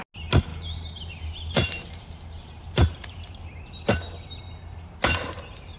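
Axe chops: five sharp, evenly spaced strikes a little over a second apart, each with a short ringing tail.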